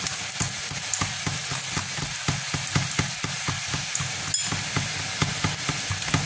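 Layered Moroccan flatbreads (msemen) frying in oil in a cast-iron pan: a steady sizzle with frequent small crackling pops.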